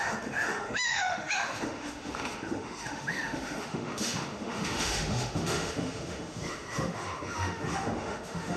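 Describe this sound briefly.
Three-and-a-half-week-old puppies whimpering and yelping in short high cries, several times.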